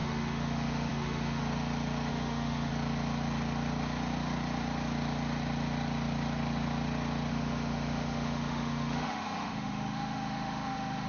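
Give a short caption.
Generac GP3500 inverter generator engine running steadily under load.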